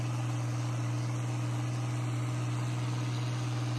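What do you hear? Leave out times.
International tractor engine running with a steady, even drone while pulling a round baler through windrowed hay, heard from the operator's seat.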